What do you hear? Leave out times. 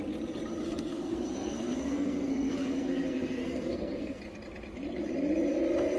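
RC crawler's electric motor and gearbox whining under throttle.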